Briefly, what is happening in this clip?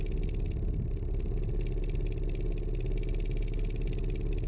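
A wooden fishing boat's engine running steadily at an even speed, a constant low hum with no change in pace.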